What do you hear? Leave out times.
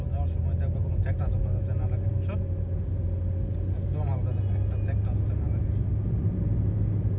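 Steady low rumble of engine and tyre noise inside a moving car's cabin while driving along a road.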